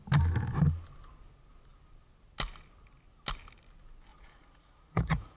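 Paintball markers firing: about six sharp, separate pops spaced irregularly, the two in the first second loudest, and a quick double pop near the end.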